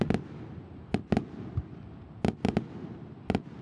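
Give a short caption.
Aerial fireworks bursting.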